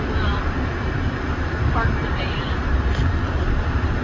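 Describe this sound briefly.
Steady low engine and road rumble heard inside a passenger van's cabin as it drives slowly, with faint voices now and then.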